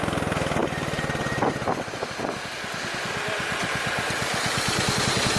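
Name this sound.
motorcycle engine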